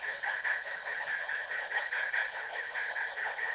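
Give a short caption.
Model steam locomotives running under DCC, their sound decoders playing steady steam chuffing through small onboard speakers, mixed with the rattle of the trains' wheels on the track.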